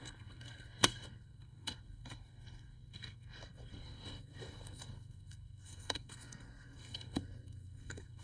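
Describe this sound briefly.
Baseball cards being handled: cardstock rustling and sliding as the cards are gathered into a stack and thumbed through.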